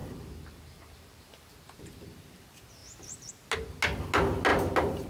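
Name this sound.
hammer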